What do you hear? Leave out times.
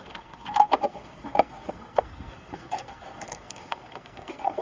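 Plastic and metal clicking and knocking as the Opel Astra H ignition module is pushed back down onto the valve cover and spark plug wells by hand.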